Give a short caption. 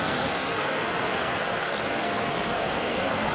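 Four CFM56 jet engines of an Airbus A340-300 on landing approach, a loud, steady, even noise with no change in pitch.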